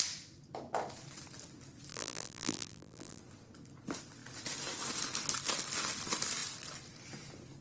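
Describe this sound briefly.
Clear plastic shrink-wrap being cut and peeled off a cardboard box, crinkling.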